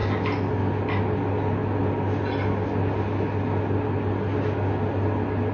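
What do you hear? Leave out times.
Steady low mechanical hum, with a few light metal clinks and scrapes from hands and tools working on a flanged steel pipe valve.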